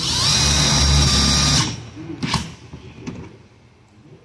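Cordless impact driver running for about two seconds, driving a self-tapping hex-head screw through a Z bracket into the fiberglass roof; its whine rises a little and then holds before it stops. A short sharp click follows about half a second later.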